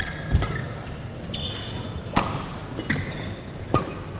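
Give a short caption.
A long badminton rally: sharp hits of rackets on the shuttlecock and shoes squeaking on the court floor.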